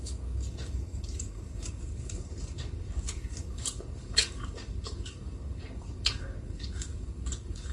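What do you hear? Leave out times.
A person eating roti by hand: chewing and mouth sounds with scattered sharp clicks and taps, a few of them louder, over a steady low hum.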